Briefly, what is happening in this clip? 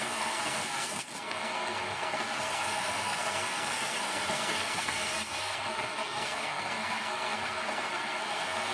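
Electric motor of a homemade wood lathe running steadily, with a hand-held chisel scraping and cutting the spinning wooden blank; the hiss of the cut swells and fades as the tool is pressed in and eased off.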